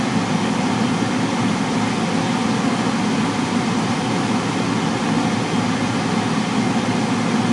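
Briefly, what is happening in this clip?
Car air-conditioning/heater blower running steadily, with air rushing from the dash vents.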